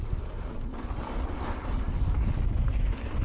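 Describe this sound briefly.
Mountain bike riding down a dirt desert trail.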